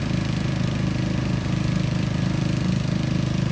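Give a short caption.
Simplicity Coronet rear-engine riding mower running steadily while mowing.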